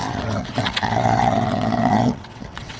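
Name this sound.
dog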